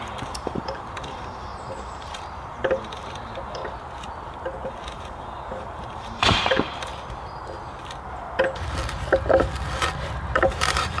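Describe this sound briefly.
Axe blows on wood, chopping and splitting logs: irregular sharp knocks.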